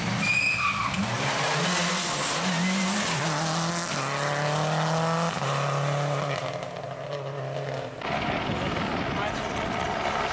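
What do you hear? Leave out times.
Turbocharged four-cylinder rally cars accelerating hard through a corner, one a Citroën C3 WRC. The engine note climbs and drops in steps with quick gear changes, over tyre noise on the tarmac. There are three passes.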